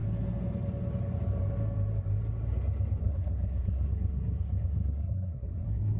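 Engine idling: a loud, steady low rumble with a fast, even pulse in its lower part from about halfway through.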